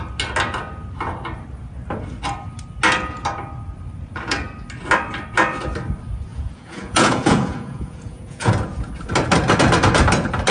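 Metal clicks, knocks and clinks as a condenser fan blade's hub is worked loose with a wrench and pried off the fan motor shaft, some strikes ringing briefly. A dense run of rapid clicking comes near the end.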